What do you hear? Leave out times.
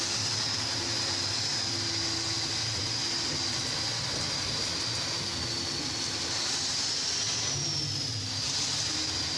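Heavy open-cast mining machinery running close by.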